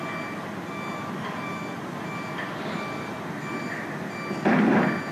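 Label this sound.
reversing alarm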